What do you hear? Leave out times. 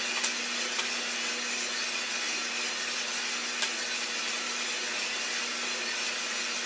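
Drum coffee roaster running steadily, its fan and motor giving a constant rushing noise with a low hum.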